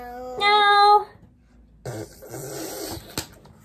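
A woman's voice makes a short two-note sound without words, a low note and then a louder, higher one. After a pause, the rustle of a picture book's paper pages being turned, with a small click near the end.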